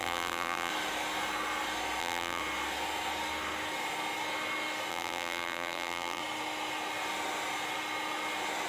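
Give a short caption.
Gamma electric heat gun running steadily: a constant rush of blown air with a faint steady whine. It is heating a thin PVC sheet until it goes very limp.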